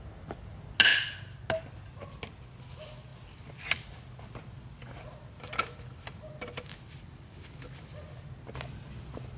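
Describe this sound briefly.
Crickets chirring steadily in the background, broken by a few sharp knocks and clacks as a plastic mulch roll is handled.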